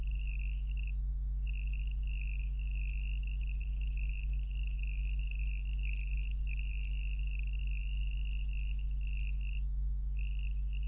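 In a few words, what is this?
insect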